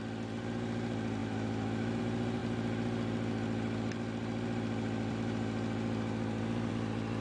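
Four-cylinder motorcycle engine idling steadily at an even, unchanging note.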